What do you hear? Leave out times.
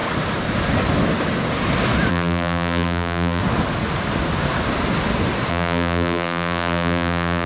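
Rough surf breaking and washing in over rocks and sand in a continuous rush.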